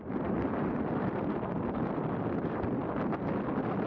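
Steady wind buffeting the microphone, mixed with road noise, as the camera is carried along a highway in a moving vehicle.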